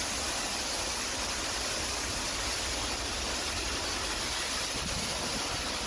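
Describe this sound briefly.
Heavy rain pouring down in a windstorm: a steady rushing hiss.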